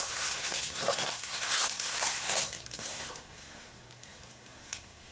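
Plastic crinkling and rustling as a rolled diamond painting canvas is handled and rolled backwards to flatten it. The rustling dies down after about three seconds, and a single sharp click comes near the end.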